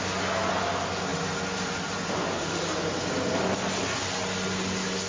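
Cheese vat's stirring frame and its drive running: a steady machine hum with an even rush of noise over it.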